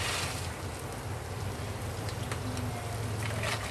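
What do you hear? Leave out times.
Steady low rumble of a gas stove burner under a pot of rice, with a few faint light ticks on top.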